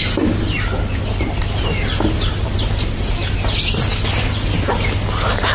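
Chickens clucking faintly in the background, a scatter of short falling calls.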